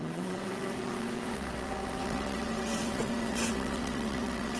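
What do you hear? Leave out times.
Sharp Carousel microwave oven: two keypad beeps as it is set.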